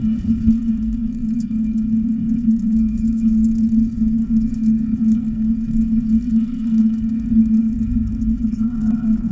from/behind window, Mladinska, Maribor, Slovenia - glass bowl, wind, snow flakes
inside of a glass bowl, wind, snow flakes
14 March 2013, 13:26